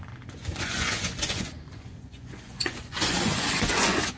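Box cutter slicing through packing tape along the seam of a large cardboard box, two long scraping strokes with a few clicks between.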